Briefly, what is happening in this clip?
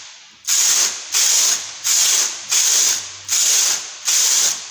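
Chunky-gauge knitting machine carriage pushed back and forth across the needle bed, knitting rows.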